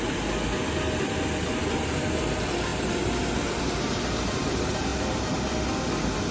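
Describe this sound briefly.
Fast-flowing stream water rushing and splashing down a rocky channel, a steady, unbroken rush of noise.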